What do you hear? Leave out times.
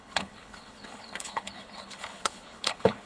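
A 10 mm wrench undoing the positive terminal clamp of a car's 12 V battery: scattered metallic clicks and knocks.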